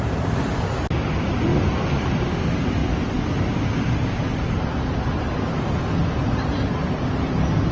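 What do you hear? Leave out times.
City road traffic: a steady wash of car and bus engines and tyre noise.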